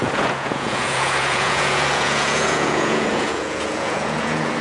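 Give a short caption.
Road traffic passing close by, with a vehicle's engine note rising and falling through the loud first part.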